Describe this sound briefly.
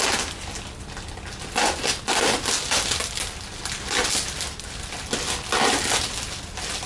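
Clear plastic sheeting crinkling and tearing as it is pulled off an engine block and bunched up by hand, in irregular bursts.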